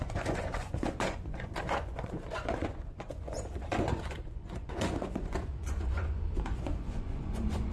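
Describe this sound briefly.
Cardboard boxes and paper packaging being handled and moved, rustling, with scattered sharp taps and knocks.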